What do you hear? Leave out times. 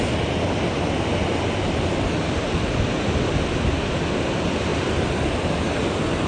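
Steady rushing of a mountain stream's flowing water, an even unbroken wash of sound.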